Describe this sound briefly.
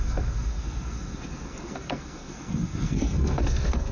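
Hands working the plastic heater blower housing and wiring under a car's dashboard: scattered clicks, knocks and scrapes, with rubbing and bumping on the microphone.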